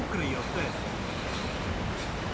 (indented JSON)
{
  "title": "Τα Παπάκια, Πινδάρου, Ξάνθη, Ελλάδα - Park Nisaki/ Πάρκο Νησάκι- 21:00",
  "date": "2020-05-12 21:00:00",
  "description": "River flow, men discussing, people talking distant, cellphone ringing, light traffic.",
  "latitude": "41.14",
  "longitude": "24.89",
  "altitude": "84",
  "timezone": "Europe/Athens"
}